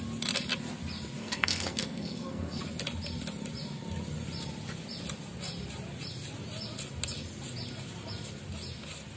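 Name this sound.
nut and washer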